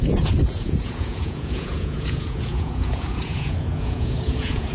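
Footsteps and rustling in grass during a dog walk, with a dull bump in the first half-second and a steady low rumble underneath.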